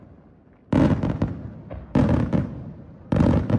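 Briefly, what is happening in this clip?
Aerial firework shells bursting in a display.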